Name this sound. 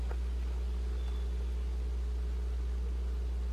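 machine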